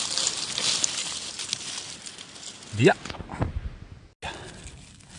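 Dry beech leaf litter rustling and crackling as a hand works through it around a porcino mushroom, with a short shout a little over halfway through.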